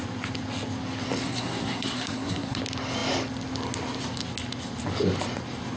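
Two-and-a-half-week-old French Bulldog puppies shuffling and nuzzling on fleece bedding: faint scattered clicks and rustling, with a short low puppy grunt about five seconds in, over a steady low hum.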